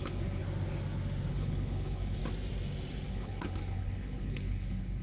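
Tennis rally: a few sharp pops of the ball off rackets and the court, the loudest a racket striking the ball close by about two-thirds of the way through, over a steady low rumble.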